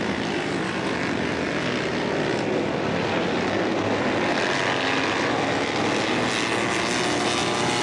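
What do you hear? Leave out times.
Vintage flat-track racing motorcycle engines running hard and steadily loud, their pitch repeatedly rising and falling as the bikes accelerate and back off around the dirt oval.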